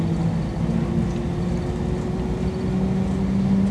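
Shanghai Maglev train heard from inside the cabin as it pulls away and gathers speed: a steady rumble with a humming drive tone that rises slowly in pitch as the train accelerates.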